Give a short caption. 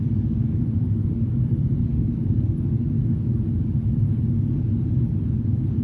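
Jet airliner cabin noise in flight, heard from inside the cabin while descending to land: a deep, steady rumble of engines and airflow that stays even throughout, with a faint high whine above it.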